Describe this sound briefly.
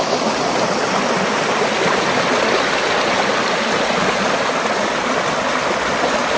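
Water rushing steadily through a freshly opened breach in a peat beaver dam, the pent-up pond draining fast.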